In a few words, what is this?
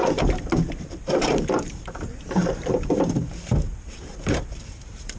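handling noise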